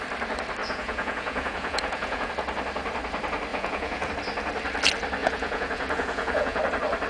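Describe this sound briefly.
Steam locomotive Ka 942, a New Zealand Railways Ka class 4-8-2, chuffing hard as it climbs a grade under load. Its exhaust beats come in a fast even rhythm that grows steadily louder as it approaches.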